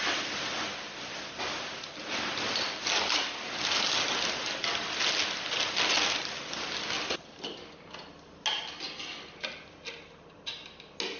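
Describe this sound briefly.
Steel parts clinking and clanking against a steel welding cart and its perforated table top, as many sharp separate knocks.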